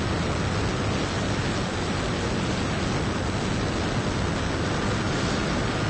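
Electric brushless motor and propeller of an RC model plane running steadily in flight, heard close up through a camera taped to the airframe, with loud wind noise over it and a thin steady whine underneath.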